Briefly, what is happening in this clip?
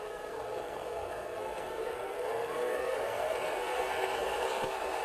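A few light clicks.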